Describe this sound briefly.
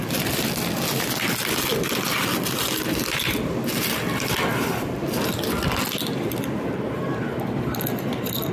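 Plastic packaging and bubble wrap crinkling in irregular rustles as hands unwrap a small item.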